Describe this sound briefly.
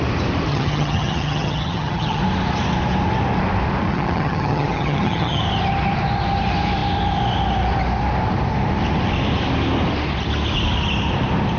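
Racing go-kart at speed, heard from its onboard camera: a steady drive noise with a motor tone that rises and falls as the kart speeds up and slows for corners, and brief tyre squeal as it turns.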